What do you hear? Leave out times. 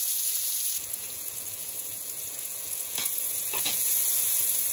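Diced vegetables sizzling in hot oil in a cast-iron kazan as they are stirred with a metal spoon.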